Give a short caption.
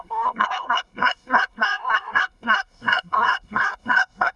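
Goose honking: a dense, continuous run of rapid honks and clucks.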